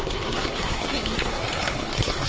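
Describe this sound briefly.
A steady stream of water running from a bamboo spout into a stone shrine hand-washing basin (temizuya) and splashing below. A faint steady hum sits underneath.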